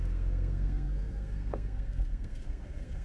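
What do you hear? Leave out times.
Cleaver knocking on a wooden cutting board as boiled sundae is chopped into pieces: a few separate sharp chops.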